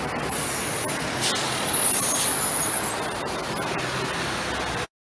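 Street traffic noise picked up by a phone microphone, steady, with a brief high hiss about halfway through. It cuts off abruptly a little over four and a half seconds in, leaving dead silence.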